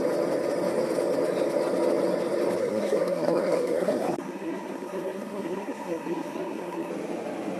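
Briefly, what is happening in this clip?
Steady rushing roar of a gas-fired brick bakery oven's burner flame.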